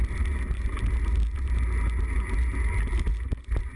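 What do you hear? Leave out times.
Wind rushing over the microphone of a camera riding along on a mountain bike descent, with a steady low rumble from tyres rolling over a muddy dirt trail. Frequent small knocks and rattles from the bike jolting over bumps.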